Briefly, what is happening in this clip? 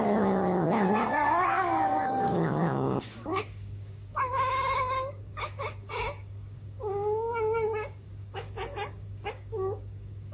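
A domestic cat's long, wavering yowl that slides up and down in pitch.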